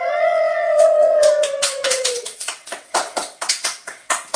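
Children giving a long drawn-out cheer in two overlapping voices, sliding down in pitch. Then hand clapping, about four claps a second, starts around a second in and goes on.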